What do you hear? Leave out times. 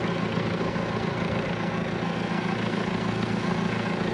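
Caterpillar 416C backhoe's diesel engine idling steadily with an even, pulsing note.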